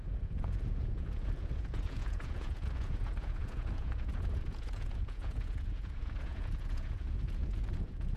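Wind buffeting a helmet-mounted GoPro microphone on a fast mountain-bike descent: a loud, steady low rumble over the tyres crunching through loose dirt and gravel. Frequent small clicks and knocks come from stones and the bike.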